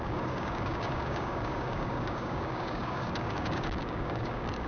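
Steady road and engine noise inside a car moving at speed on wet asphalt, with scattered light clicks.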